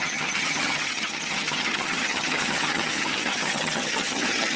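Battery-powered children's ride-on motorcycle driving along a gravel path: its electric drive motor whirring and its plastic wheels crunching steadily over the gravel. A thin high whine fades out about a second in.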